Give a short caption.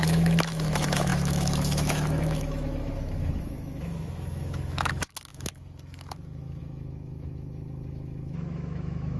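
A car tyre slowly rolls over and crushes a series of objects, including cupcakes in paper cups and a carton of tomato passata that bursts, over the low steady sound of the car's engine.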